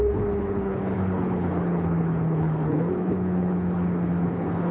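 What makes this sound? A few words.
car engine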